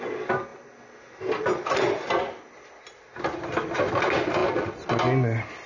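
Irregular metal knocks, clicks and clatter from handling a steel workpiece at an abrasive cut-off saw, with the saw not running, plus a few short indistinct vocal sounds.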